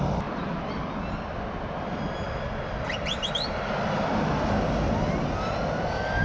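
Heavy lorries passing at close range: diesel engine and tyre noise, with a few short high chirps about three seconds in and a slow rising whine near the end that cuts off abruptly.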